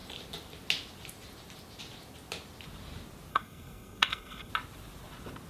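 Light clicks and rattles of sunflower seeds being scooped by hand from an enamel pot into small metal tins, a sharp tick every half second to second, with three close together about four seconds in.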